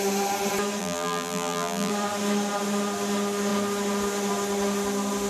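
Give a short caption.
Electric random orbital sander running steadily while sanding a wooden board: a loud, even motor hum with a hiss over it.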